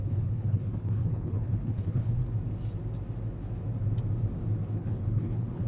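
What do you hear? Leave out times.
A car driving on the road: a steady low drone of engine and road noise.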